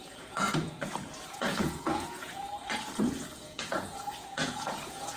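Wooden spatula stirring cooked shell pasta and chicken in cream sauce in a metal pot, knocking against the pot about once a second.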